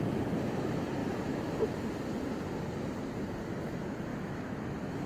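Steady rush of surf and wind buffeting the microphone, with one brief sharp sound about one and a half seconds in.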